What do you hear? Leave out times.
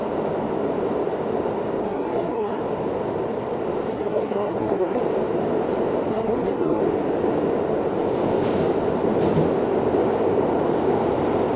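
R62 subway train running through a tunnel, heard from inside the car.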